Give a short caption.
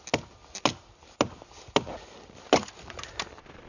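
Axe chopping into wood.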